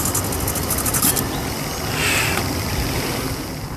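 Felt-tip pen scratching on a paper disc spun by a small solar-powered DC motor, a faint rapid high ticking that stops about one and a half seconds in, when the pen lifts off.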